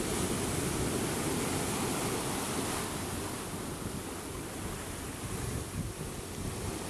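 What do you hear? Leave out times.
Sea water rushing and churning white along the side of a moving boat, with wind buffeting the microphone.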